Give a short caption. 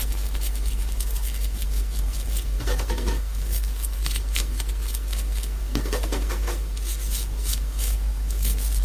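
Small brush scrubbing a wet circuit board in quick, repeated scratchy strokes, cleaning off spattered electrolyte and fluffy residue left by a burst capacitor.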